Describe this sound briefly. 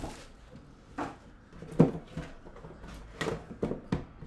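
Trading-card box being opened by hand: cardboard scraping and rustling, with a scatter of sharp knocks and clicks as a black metal collector's tin is slid out and set on the mat.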